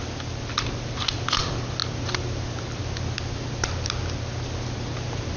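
Plastic lens barrel of a camera kit lens clicking faintly as it is twisted by hand: about eight small, separate clicks and ticks, spaced irregularly, over a steady low hum.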